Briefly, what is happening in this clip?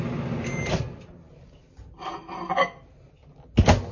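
Microwave oven melting butter.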